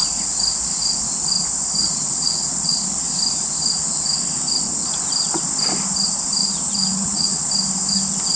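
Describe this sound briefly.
Insects singing.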